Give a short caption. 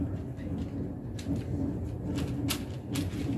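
Hands patting and pressing raw dough on paper to seal the edges of a stuffed focaccia.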